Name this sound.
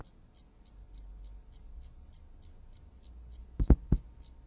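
clock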